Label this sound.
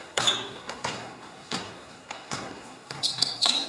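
basketball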